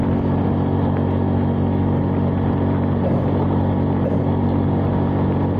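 Motorcycle engine running at a steady cruise, with road and wind noise, holding an even pitch.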